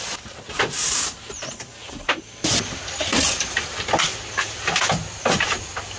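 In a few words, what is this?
bamboo knocks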